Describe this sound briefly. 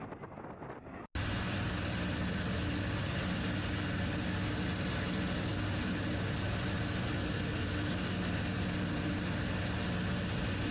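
Wind noise.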